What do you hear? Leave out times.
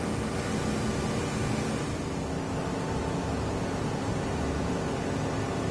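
Haas VF-7/40 vertical machining center running: a steady mechanical hum and hiss with several fixed tones.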